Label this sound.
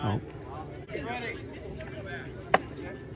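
baseball glove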